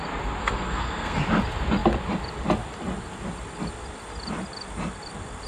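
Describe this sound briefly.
Wooden beehive parts being handled and set in place: knocks and clatter of the screened inner cover and telescoping lid against the wooden hive boxes.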